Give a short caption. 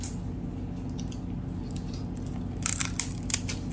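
Close-up eating of boiled crab legs: chewing.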